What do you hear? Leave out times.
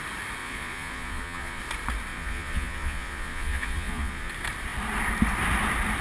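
Steady low street traffic noise heard through a GoPro while the bike stands at a red light.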